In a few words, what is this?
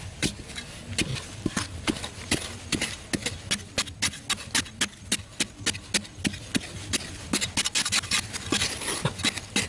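digging tool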